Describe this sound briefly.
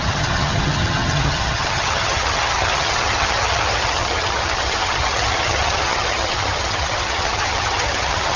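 Steady heavy rain.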